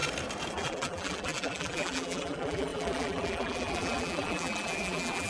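Radio-controlled scale model machines at work: clattering and rattling for the first two seconds or so, then a thin, steady, high electric-motor whine over a dense background din.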